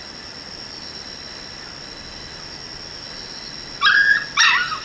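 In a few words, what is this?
dog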